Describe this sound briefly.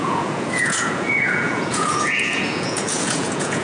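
Male satin bowerbird calling at its bower: a few short chirps.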